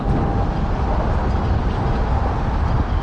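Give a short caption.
Wind buffeting the action camera's microphone.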